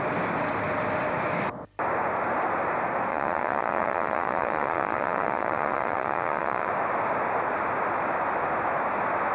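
Freight train of bogie hopper wagons rumbling past on the track, cut off abruptly about one and a half seconds in. After that comes an even, steady rushing noise.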